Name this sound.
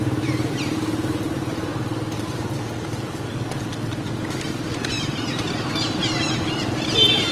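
engine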